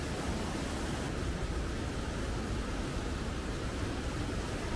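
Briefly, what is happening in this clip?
Mountain stream rushing loudly, swollen after several days of rain, a dense steady roar of water.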